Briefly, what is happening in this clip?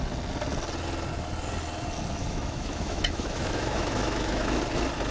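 Adventure motorcycle's engine running steadily at low speed on a dirt track, picked up close by the rider's own microphone.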